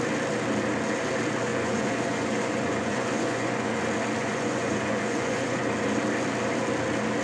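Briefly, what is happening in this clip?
Clausing metal lathe running steadily in reverse, a constant machine hum with several steady tones.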